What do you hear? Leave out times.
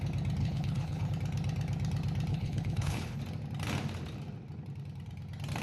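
Yamaha Road Star Warrior's big-bore V-twin, fitted with a 110 cubic inch big bore kit, running on its first start after the rebuild, with a deep sound. It comes in abruptly and runs at a steady idle.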